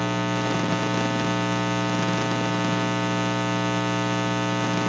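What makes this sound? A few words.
mains hum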